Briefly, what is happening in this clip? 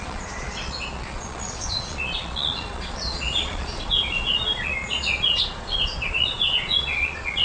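A small songbird singing in long phrases of quick, varied chirping notes.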